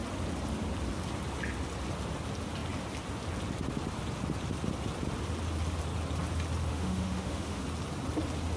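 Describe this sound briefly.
Steady rain falling on leaves and ground, with scattered sharper drip ticks and a few brief low rumbles.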